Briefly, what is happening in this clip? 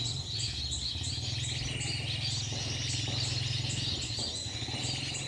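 A motor engine rumbling.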